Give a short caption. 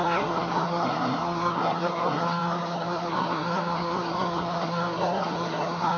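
Small electric feed pellet mill (a 220-volt motor-driven machine) running steadily under load as it presses feed into pellets, a constant machine hum with a couple of brief knocks.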